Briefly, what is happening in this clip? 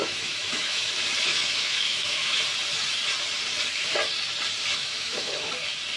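Cubes of pork belly sizzling in a hot wok, a steady hiss, while a spatula turns them, with a few scraping knocks against the pan.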